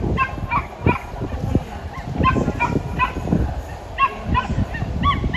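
A bird calling over and over: short pitched calls in loose groups of three or four, over a low rumble.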